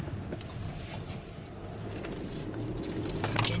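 Car cabin noise while driving: a steady low hum of engine and tyres on the road, heard from inside the car.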